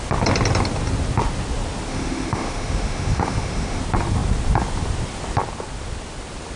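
Basketball dribbled on a hard outdoor court: a string of sharp single bounces, roughly one a second, with a quick cluster of rattling hits about half a second in.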